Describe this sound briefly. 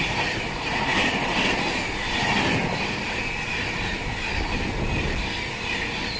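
An Indian Railways express of LHB coaches running through a station at about 130 km/h. The wheels clatter in a steady rhythm over the rail joints under a constant high hiss from the rails.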